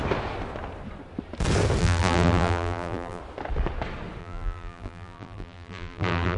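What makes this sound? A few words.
fireworks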